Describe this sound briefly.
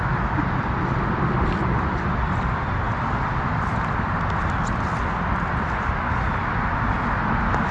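A golf club striking a ball from the tee.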